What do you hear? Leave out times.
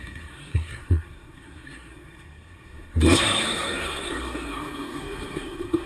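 1997 Honda CR250R's 250 cc two-stroke single-cylinder engine, heard from the bike's handlebar-mounted camera.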